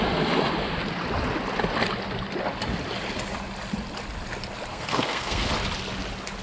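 Water rushing and splashing against the hulls of a Hobie Tandem Island sailing trimaran under way, a steady wash.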